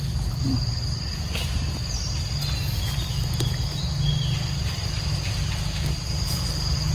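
Steady high-pitched drone of insects, over a low rumble, with a few faint clicks.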